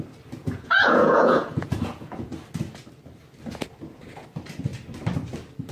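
Playing puppies: one gives a single loud bark about a second in, lasting about half a second, amid soft scuffling and the tick of paws on the pen floor.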